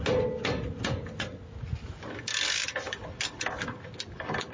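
Socket ratchet on an extension bar clicking irregularly as a front brake caliper bolt is loosened, with a short rasping burst about halfway through.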